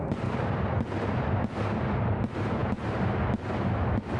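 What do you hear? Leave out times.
Daytime fireworks display.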